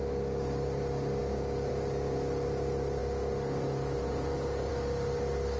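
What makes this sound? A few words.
aircraft engine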